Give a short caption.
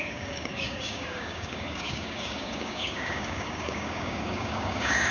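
Birds calling.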